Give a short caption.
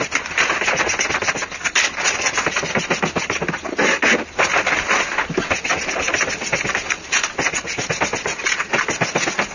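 Squeegee scraping and rubbing over carbon-fibre vinyl wrap film as it is pressed onto a car roof, with the film rustling and irregular sharp clicks and taps throughout.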